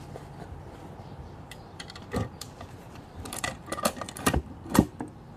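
Sharp metallic clicks and clinks of steel valve-train parts being handled on a Chrysler slant six 225 cylinder head during valve spring reassembly. The clicks start about two seconds in, come thick and fast about two thirds of the way through, and the loudest is near the end.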